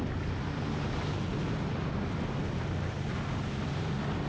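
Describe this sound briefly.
Personal watercraft engine running steadily at speed.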